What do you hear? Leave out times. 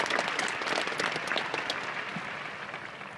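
Large stadium crowd applauding, with many sharp individual claps.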